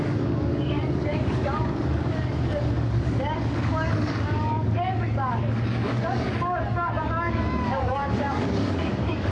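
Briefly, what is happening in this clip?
A pack of dirt-track stock cars circling the oval, their engines running together in a loud, steady drone.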